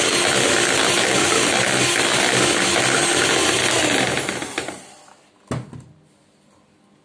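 Electric hand mixer running steadily, its beaters whipping cream in a bowl; it is switched off about four and a half seconds in and winds down. A single knock follows.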